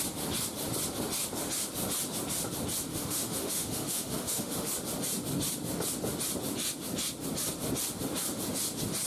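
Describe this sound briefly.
S&DJR 7F 2-8-0 steam locomotive no. 53808 under way.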